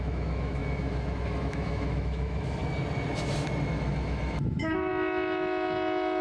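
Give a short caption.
Diesel locomotives.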